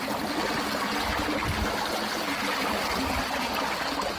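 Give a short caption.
Shallow forest stream trickling and splashing over rock ledges, a steady rush of water. A few short knocks stand out at intervals.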